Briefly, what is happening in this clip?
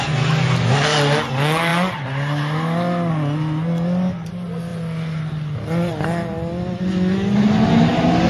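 Rally car engine revving hard, its pitch rising and falling with gear changes and throttle through the corners.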